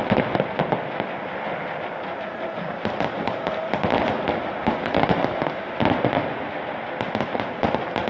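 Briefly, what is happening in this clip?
Fireworks display.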